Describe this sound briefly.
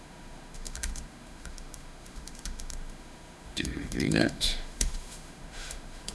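Computer keyboard typing: scattered, irregular key clicks as a command line is typed out and entered.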